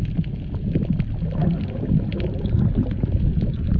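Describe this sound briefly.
Water sloshing and splashing right at the microphone: a muffled, uneven low rumble with many small crackles.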